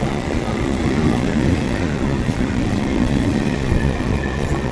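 Suburban EMU train rolling slowly along a station platform: a steady rumble of wheels on the rails, with no distinct clicks or tones.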